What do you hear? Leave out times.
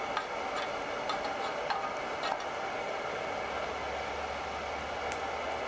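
Red-hot scrap steel plunged into a tank of quench oil to warm the oil: scattered crackles and pops as the oil flares, over a steady rushing hiss.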